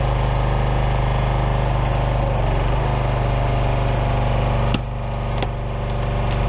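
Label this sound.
log splitter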